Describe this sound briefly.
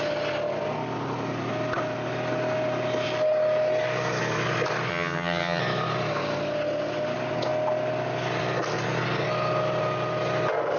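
Gas engine of a Wolfe Ridge 35 HO hydraulic log splitter running steadily while ash rounds are split.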